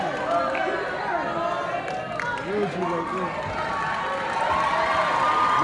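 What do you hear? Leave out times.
A large crowd cheering and shouting, many voices over one another, with some clapping.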